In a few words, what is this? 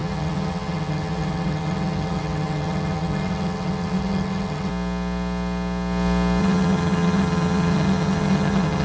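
mains hum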